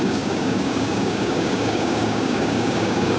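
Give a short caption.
Two EMD GP35R diesel locomotives with turbocharged EMD 567 engines screaming as they pull hard in unison under a heavy load.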